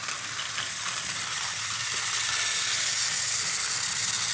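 Battery-powered Thomas and Friends toy trains running around a plastic track: a steady, high-pitched whir and rattle of their small motors and wheels, slowly getting louder.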